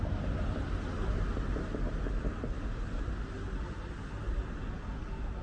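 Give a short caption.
Busy city-centre street ambience.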